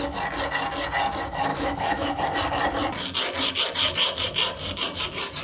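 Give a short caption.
Hand file rasping along the edges of a metal book-press lever arm held in a vise, in steady repeated strokes to round the edges to an even radius.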